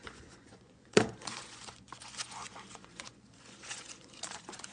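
Card stock and paper rustling as a folded handmade card is handled and stood up on a desk, with one sharp knock about a second in and small scattered taps and rustles after it.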